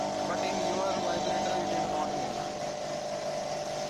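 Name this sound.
bowl feeder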